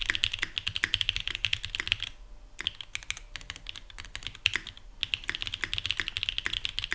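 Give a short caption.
Continuous fast typing on a plateless 7v custom mechanical keyboard with lubed, filmed Cobalt POM linear switches and GMK doubleshot ABS keycaps.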